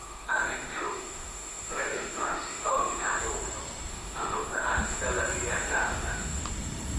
train, station
on train station